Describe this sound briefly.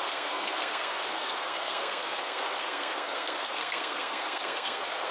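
Steady rain, an even hiss of falling drops.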